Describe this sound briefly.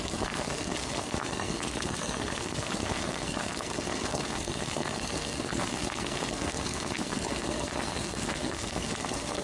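Black sugar syrup boiling in a small iron wok: a steady bubbling with many small pops.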